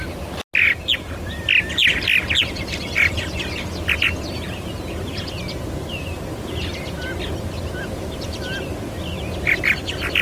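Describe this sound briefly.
Purple martins calling at their nesting colony.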